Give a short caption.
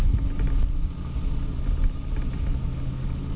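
Storm-force wind of about 45 to 55 knots buffeting a stern-mounted GoPro's microphone as a loud, constant low rumble, mixed with waves rushing and breaking along a sailing yacht's hull.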